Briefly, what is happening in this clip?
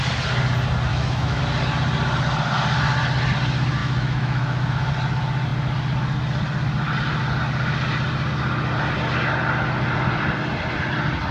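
Union Pacific diesel locomotive pulling a loaded autorack train, its engine a steady low drone with the rumble of the train behind it. The sound fades gradually as the train moves away.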